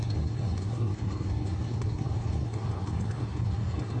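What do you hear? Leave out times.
KiwiRail DX-class diesel-electric locomotive idling steadily: a low engine rumble with a few steady whining tones above it.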